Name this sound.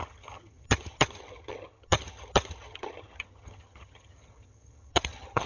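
pistol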